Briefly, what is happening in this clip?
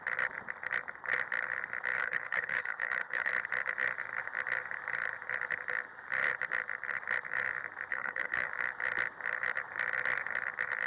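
Off-road powerbike running over a rough, stony dirt track, heard from a camera mounted on it.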